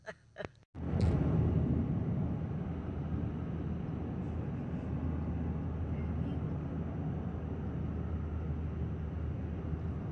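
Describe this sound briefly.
Steady road noise inside a moving van.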